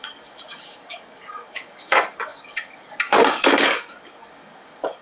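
A desktop stapler and paper being handled: light taps and paper rustles, then a sharp double clack a little over three seconds in as the stapler is pressed to staple a paper treat holder.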